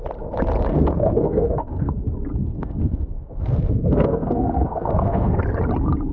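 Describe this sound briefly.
Underwater camera audio: muffled, bubbling water rushing against the camera housing under a boat's hull.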